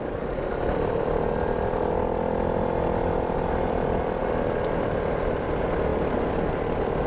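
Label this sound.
ATV engine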